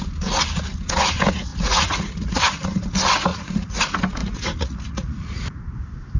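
Hands tossing tofu cubes in potato starch in a skillet: a run of irregular rustling scrapes of tofu and powder against the pan that cuts off suddenly about five seconds in.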